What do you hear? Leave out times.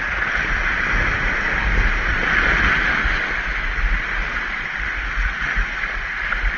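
Sea waves washing and breaking over a rocky shoreline.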